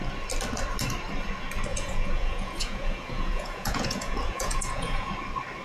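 Typing on a computer keyboard: scattered keystrokes in short irregular clusters with pauses between them.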